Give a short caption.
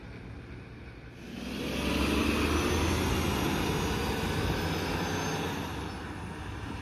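City transit buses and road traffic going by.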